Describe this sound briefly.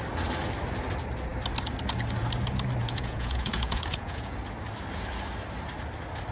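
Steady road traffic.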